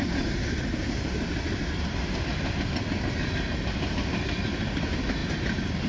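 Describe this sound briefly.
Freight train cars rolling past at a steady level, wheels running over the rails, with no locomotive engine prominent.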